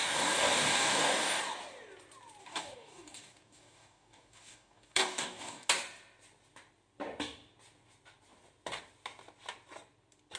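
Cordless Dyson-style stick vacuum running, then switched off about one and a half seconds in, its motor whining down in pitch. After that come a series of plastic clicks and knocks as the wand is taken off and a crevice tool is fitted, with one more brief falling whine near the end.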